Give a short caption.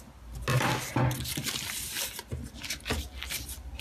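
A rolling pin knocking and rolling over a log of filled puff pastry on baking paper, with the paper rustling and crinkling under the hands.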